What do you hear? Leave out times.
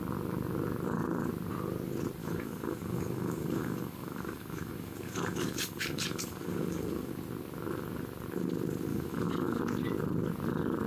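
Oriental cats purring softly and continuously while curled up together.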